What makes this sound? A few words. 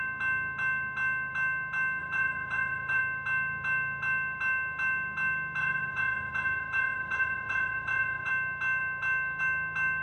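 crossing bell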